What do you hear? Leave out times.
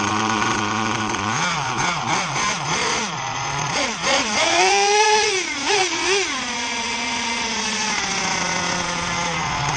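HYPER 28 nitro RC engine idling with a few short revs that rise and fall, as its three-needle carburettor is tuned with a screwdriver.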